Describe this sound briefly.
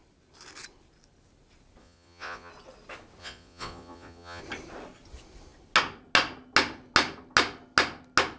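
Hammer striking a small steel hinge piece clamped in a bench vise. First come scattered clinks of metal being handled.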